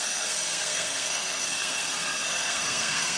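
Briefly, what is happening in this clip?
CNC hot-wire foam cutter running while its wire slowly cuts through a polystyrene block. The sound is a steady, unchanging machine whine: several held high tones over a constant hiss.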